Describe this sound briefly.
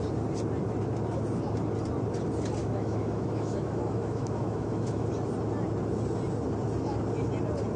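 Airliner cabin noise in flight: a steady drone of engines and air, strongest in a low hum.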